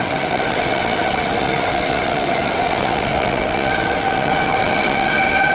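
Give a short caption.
Stockholm metro C6 railcar running at speed, heard from inside the car: a steady loud rumble of wheels on track.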